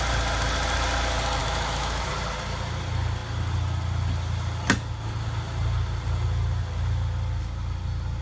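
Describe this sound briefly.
Peugeot 406 petrol engine idling steadily, warmed up to normal operating temperature while fresh coolant circulates.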